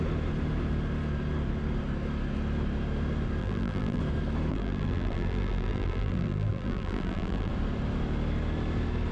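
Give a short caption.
Bajaj Pulsar NS200 single-cylinder engine running under way, heard from the rider's seat.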